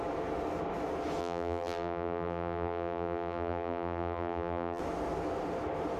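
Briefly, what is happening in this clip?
Spray-finishing equipment running steadily, a loud constant drone with a steady hum tone and a few faint short hisses: the spray booth's exhaust fan and the air pump that feeds the spray gun during conversion varnish spraying.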